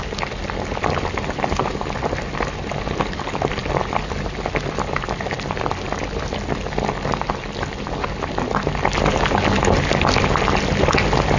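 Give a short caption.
Stew bubbling and simmering in a pot on the stove, a dense steady crackle of popping bubbles.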